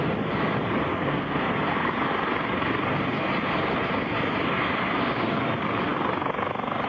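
Harbin Z-9 helicopter, a Dauphin-type with twin turboshaft engines, running close by on the ground and lifting off: steady rotor and turbine noise.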